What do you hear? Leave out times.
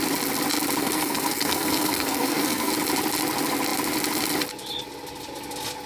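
A small engine running steadily, its pitch shifting a few times.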